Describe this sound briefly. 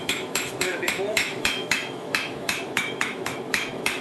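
Hand hammer striking a red-hot steel spoon blank on an anvil, forging the spoon.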